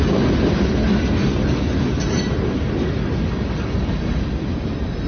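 Freight cars rolling past on the track: a steady rumble of steel wheels on the rails, with a brief high metallic sound about two seconds in. The rumble eases slightly toward the end.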